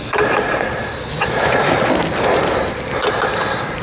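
A few faint, sparse clicks and taps of hands and tools on metal as a starter wiring connection is worked on, over a faint steady hiss.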